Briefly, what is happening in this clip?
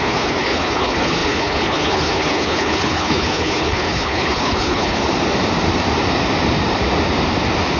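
Ocean surf breaking and washing up a sandy beach, a steady rushing of waves.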